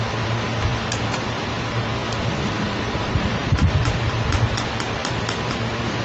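Light plastic clicks and taps from handling a small pink plastic Hello Kitty mirror case as it is opened out, with a quick run of about ten clicks about three and a half seconds in, over a low steady hum.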